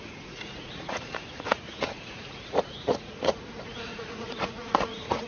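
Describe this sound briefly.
A fly buzzing around a freshly killed deer carcass, the hum coming and going as it flies near and away. Sharp clicks and rustles come from the knife work as the carcass is cut open for gutting.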